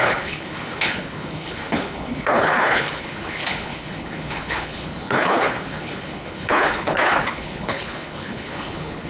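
Small side-dish bowls being set down one after another on a wooden table, giving irregular sharp clacks, some in quick pairs, the loudest about 2.2, 5.2 and 6.5 seconds in; the clacks grow fainter near the end.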